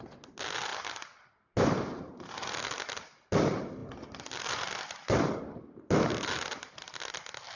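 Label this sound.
fireworks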